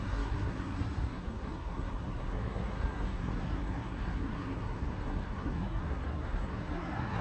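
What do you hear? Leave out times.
Steady road traffic from cars moving along a busy city street, a continuous low rumble with vehicles passing close by.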